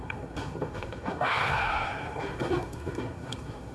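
A man sipping hot spicy ramen broth from a spoon. There are small clicks of mouth and spoon, and a long breathy rush of air about one and a half seconds in.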